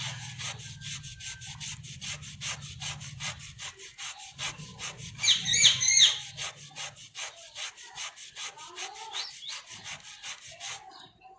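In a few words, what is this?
scrubbing cloth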